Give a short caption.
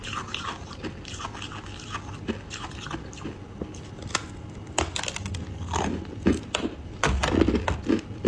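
Freezer frost being bitten and chewed.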